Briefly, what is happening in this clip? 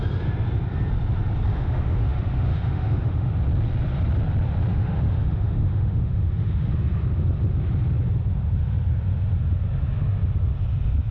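Jet airliner engine noise.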